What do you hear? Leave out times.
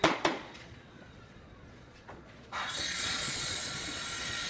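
Construction-site work.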